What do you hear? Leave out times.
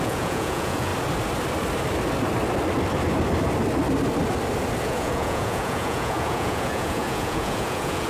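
Express train's coaches passing at speed right alongside on wet track: a steady rush of wheels and air mixed with heavy rain.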